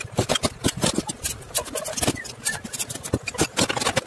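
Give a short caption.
Metalwork at a steel bench.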